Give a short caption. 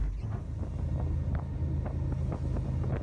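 Inside a moving locomotive cab.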